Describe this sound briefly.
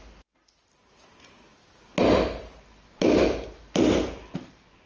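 Hammerstone striking a flint core set on a stone anvil in bipolar knapping.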